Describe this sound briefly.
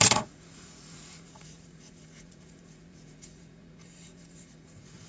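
Metal florist's scissors set down on the hard worktop.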